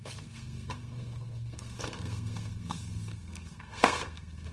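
Cardboard box flaps and a clear plastic packaging tray being handled: scattered rustles, scrapes and light clicks, with one sharp plastic clack about four seconds in. A low steady hum runs underneath.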